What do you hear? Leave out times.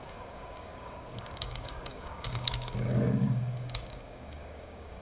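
Computer keyboard keystrokes, scattered clicks typed in short runs.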